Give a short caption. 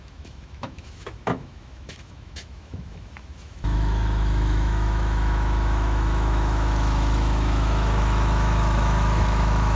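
Light rustling and a few sharp taps of a paper stencil being handled.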